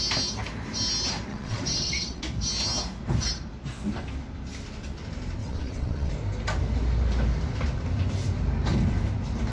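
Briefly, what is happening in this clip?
Interior of a city bus pulling away.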